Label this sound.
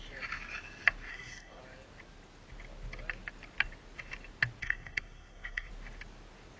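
cable seal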